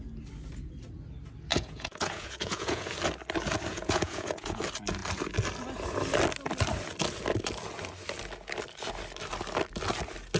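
A carp bait mix of pellets, sweetcorn and small seeds being stirred in a plastic bucket: a dense rattling and crunching of the grains that starts about two seconds in and stops about a second before the end.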